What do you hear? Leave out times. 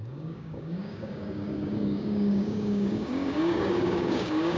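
A rear-wheel-drive car doing a burnout: the engine revs up and is held at high revs, dipping and rising again, while the spinning rear tyres squeal.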